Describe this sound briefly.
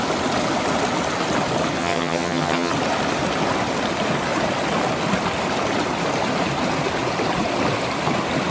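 Shallow mountain stream rushing and splashing over rocks in small rapids: a steady, even water noise with no breaks.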